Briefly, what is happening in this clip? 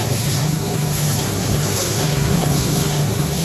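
A multihead weigher and vertical packing machine running on rice: a steady low hum under a hiss of flowing grain, with a constant patter of clicks and clacks from the machinery.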